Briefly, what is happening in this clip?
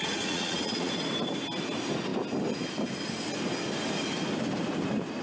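Freight cars rolling past on steel rails: a coal train's hopper cars close by.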